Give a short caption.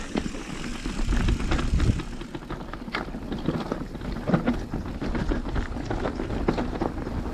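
Downhill mountain bike riding down a rocky dirt trail: tyres crunching over loose stones and the bike rattling in a steady clatter of small knocks, with wind and jacket fabric rubbing on a chest-mounted microphone.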